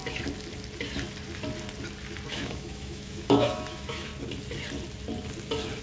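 Metal spatula stirring and scraping salted fish and chilies in a metal wok over hot oil, with a steady sizzle. The spatula knocks against the wok with a ringing clang, loudest just after the start and again about three and a half seconds in.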